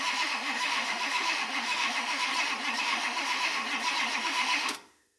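1962 Ford Thunderbird's 390 V8 being cranked by the starter motor on a cold start, a steady cranking whine that wavers up and down in pitch. The engine does not catch, and the cranking stops abruptly about four and a half seconds in.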